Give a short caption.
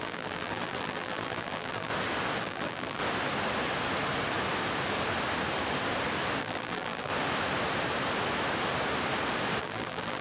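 Heavy tropical-style downpour.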